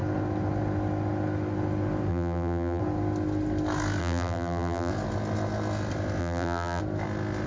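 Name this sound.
wood chipper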